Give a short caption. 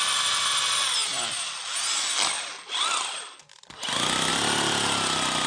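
Cordless hammer drill running unloaded in normal drill mode with a steady high motor whine.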